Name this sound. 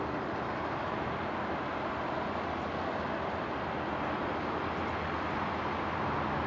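tractor engine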